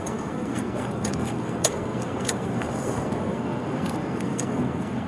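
A steady low rumble of outdoor background noise, with scattered light clicks and taps and one sharper click about two seconds in.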